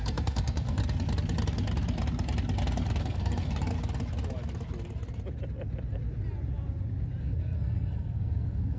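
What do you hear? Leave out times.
Rat rod's engine running loud with a rumbling exhaust as it drives off.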